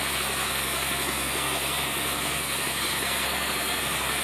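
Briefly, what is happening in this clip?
Band sawmill machinery running steadily, a constant motor drone with a steady hum.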